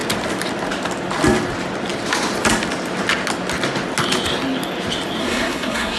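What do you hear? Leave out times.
Small plastic speed-cube pieces clicking and tapping as they are handled, fitted into the partly built cube and set down on the table: irregular sharp clicks.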